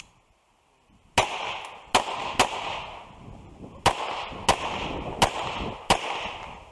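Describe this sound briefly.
Semi-automatic pistol fired in quick pairs and short strings of shots.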